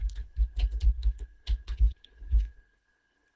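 Computer keyboard typing: a quick run of about a dozen keystrokes over some two and a half seconds, stopping about two and a half seconds in.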